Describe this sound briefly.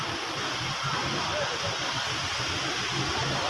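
Steady hiss of an outdoor crowd, with faint voices mixed in.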